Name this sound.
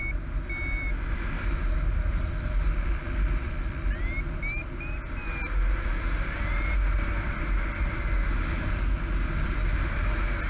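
variometer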